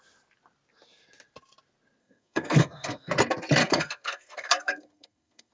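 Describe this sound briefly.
Metal hardware on a truck camper's rear entry, the door and the fold-out step, being worked by hand: three bouts of clattering clicks and knocks with short pauses between.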